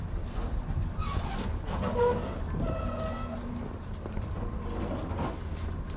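Footsteps crunching on packed snow, with wind rumbling on the microphone.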